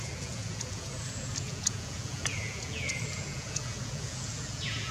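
A steady low rumble like road traffic, with a few short high calls that slide down in pitch, two around the middle and a harsher one near the end.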